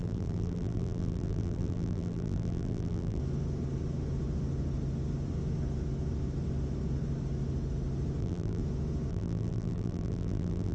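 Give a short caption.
Helicopter in steady flight heard from inside the cabin: engine and rotor running with a constant low drone and an even hiss above it, unchanging throughout.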